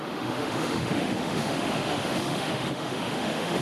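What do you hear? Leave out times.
Shinkansen bullet trains passing at high speed.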